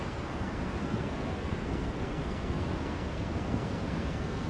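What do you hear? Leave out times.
Ocean surf breaking on a sandy beach.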